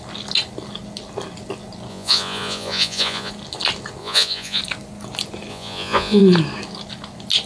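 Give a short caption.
Close-miked eating: biting and chewing slow-cooked meat off a rib bone.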